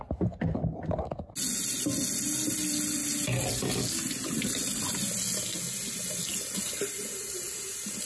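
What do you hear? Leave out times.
A run of light clicks and knocks.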